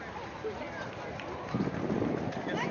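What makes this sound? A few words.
voices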